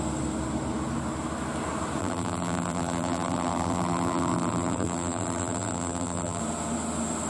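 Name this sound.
dump truck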